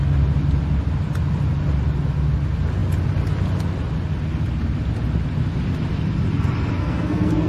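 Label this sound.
car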